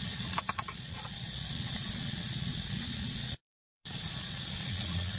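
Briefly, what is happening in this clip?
Forest ambience: a steady, high-pitched insect drone over a low rumble.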